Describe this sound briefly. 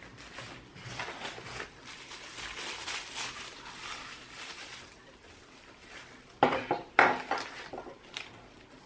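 Packaging handled by hand: paper, cardboard and plastic wrap rustling and crinkling, with scattered taps and knocks.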